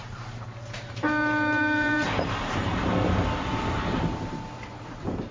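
Train horn sounded once for about a second over a low steady hum, followed by the rushing noise of a rubber-tyred New Tram train moving, which swells and then fades away near the end.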